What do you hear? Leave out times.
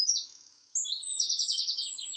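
Several songbirds singing at once.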